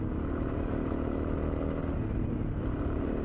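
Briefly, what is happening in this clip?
Single-cylinder dual-sport motorcycle engine running steadily while riding.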